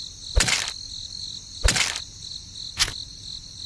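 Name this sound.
rooster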